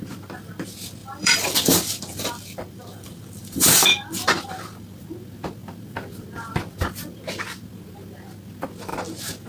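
Kitchen handling sounds: a table knife clinks down onto a plate about one and a half seconds in, followed by a short rustle about two seconds later and faint taps as hands fold margarine-spread dough on a table.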